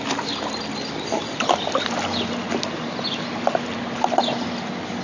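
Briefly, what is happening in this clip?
A dog swimming with a ball in its mouth.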